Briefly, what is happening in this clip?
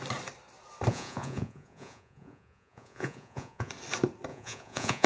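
Scissors cutting through the cardboard of a toy box, in a run of irregular snips and scrapes.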